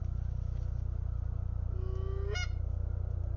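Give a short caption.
Canada goose honks: a short one early.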